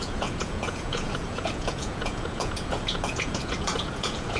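Metal spoon stirring a canned corn-and-vegetable mix in a glass bowl: soft wet squelching with light, irregular clicks of the spoon against the glass, several a second.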